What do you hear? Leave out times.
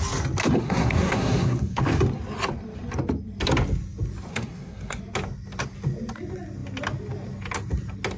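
HP Ink Tank 319 inkjet printer running a printhead cleaning cycle.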